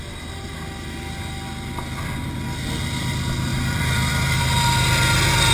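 Canadian Pacific diesel-electric freight locomotive and its train approaching along the track: a steady low engine hum with rail noise, growing steadily louder as it draws close.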